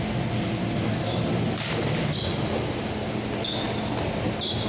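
Roller hockey play in a large hall: one sharp knock about two seconds in, then three short high squeaks, over a steady low hum.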